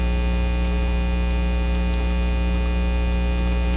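Steady electrical mains hum with a stack of overtones, picked up in the recording chain.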